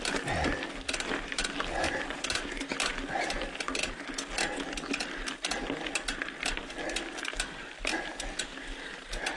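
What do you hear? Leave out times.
Mountain bike descending a rough mountain trail: dense, irregular clicking and rattling from the bike as it runs over the ground.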